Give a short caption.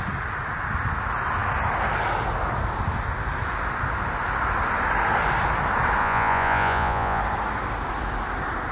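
Airbus A380 jet engines running as the airliner passes: a loud, steady rumble with a low hum that slowly fades.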